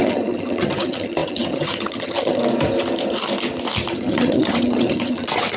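Trading-card pack wrapper being crinkled and torn open by hand: a rapid run of crackles and rustles, with a louder flurry near the end.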